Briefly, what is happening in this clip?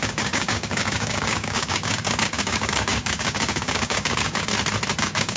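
Nitromethane-burning supercharged Hemi dragster engine running as a cackle car: a loud, rapid crackle like machine-gun fire.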